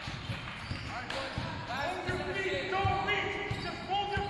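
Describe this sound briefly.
A basketball being dribbled and bounced on a hardwood gym floor, with indistinct shouts and calls from players and spectators echoing in the hall.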